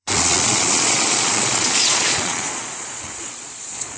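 Small waves breaking and washing up a sandy beach, the wash fading away toward the end.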